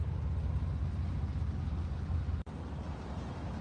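Steady low background rumble with no speech, cut off abruptly for an instant about two and a half seconds in and carrying on a little quieter after.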